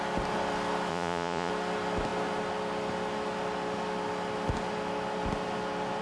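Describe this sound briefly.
Arena crowd cheering a home-team goal: a loud, steady roar with several held tones running through it.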